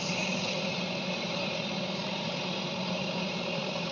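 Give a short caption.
A machine running steadily with an engine-like drone.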